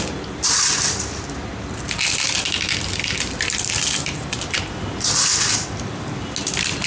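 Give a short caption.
Crisp sev (thin fried gram-flour noodles) being crumbled by hand and sprinkled over puris, in several short crackling, crunching bursts.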